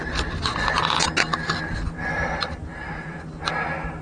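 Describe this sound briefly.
Sharp clicks and knocks of a trail runner's worn camera and trekking poles being jostled and handled.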